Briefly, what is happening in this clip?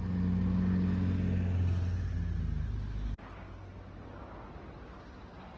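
A car on the road.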